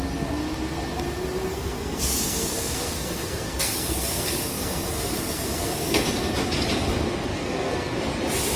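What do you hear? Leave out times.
Hankyu commuter train's pneumatic sliding doors closing.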